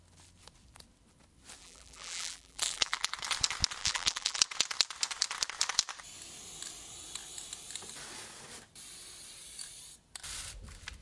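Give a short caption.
Sparse small clicks and taps of a tin toy boat's pressed-metal parts being fitted and crimped with pliers.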